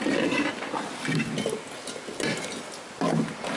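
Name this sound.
food into pot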